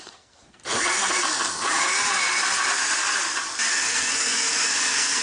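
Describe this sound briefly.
Countertop blender with a glass jar running at full speed, blending milk, vanilla ice cream and Oreo cookies into a shake.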